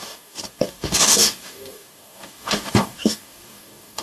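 Handling noise close to the microphone: a short rustle and several light knocks and clicks as someone shifts about on the floor.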